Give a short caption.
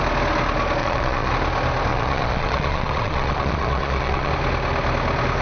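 GAZ-66 truck's engine running steadily at low speed.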